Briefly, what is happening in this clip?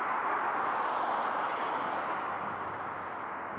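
Jet engines of an Airbus A330-300 airliner on final approach.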